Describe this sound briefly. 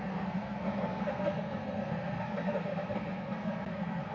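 Freight train of covered hopper cars rolling steadily past, a continuous rumble of wheels and car bodies on the rails.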